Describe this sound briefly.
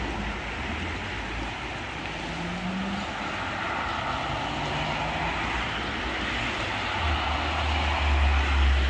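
A river in flood, high and muddy, rushing steadily through a stone-walled channel with churning whitewater.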